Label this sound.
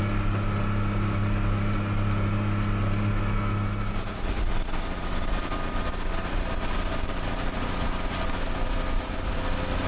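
tractor engine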